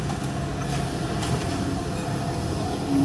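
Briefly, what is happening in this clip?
Excavator demolishing a steel-framed building: its diesel engine runs steadily under a low rumble of crunching debris.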